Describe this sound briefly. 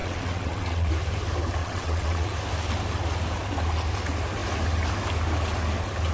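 Small sea waves lapping and washing against shore rocks, with a low, uneven rumble of wind on the microphone.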